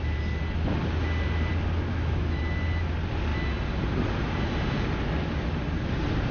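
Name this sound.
heavy machinery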